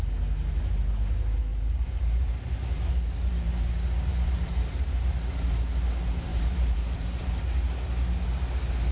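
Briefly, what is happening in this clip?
Land Rover Series III's 2.25-litre four-cylinder petrol engine running steadily under way, heard from inside the cab.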